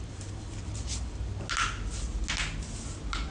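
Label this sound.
tapping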